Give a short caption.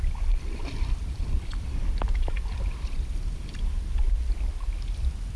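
Wind buffeting the camera microphone with a heavy, uneven rumble during canoe travel on a lake.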